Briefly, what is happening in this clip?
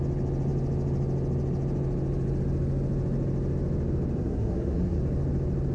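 Light helicopter running steadily, heard from inside the cabin: a loud, constant drone of engine and rotors with a strong steady hum.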